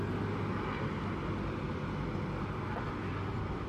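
Steady low rumble of outdoor town ambience with traffic noise, with one faint click about three seconds in.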